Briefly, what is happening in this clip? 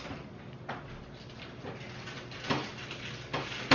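Scattered knocks and bumps of things being handled in a kitchen.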